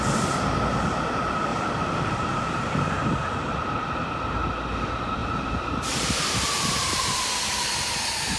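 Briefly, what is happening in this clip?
Yokohama Municipal Subway 10000 series linear-motor train pulling into an underground station and braking to a stop: steady running rumble with a whine held at one pitch.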